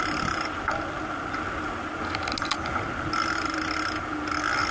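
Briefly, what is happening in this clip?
Bicycle rolling along an asphalt road: a steady running noise from the moving bike.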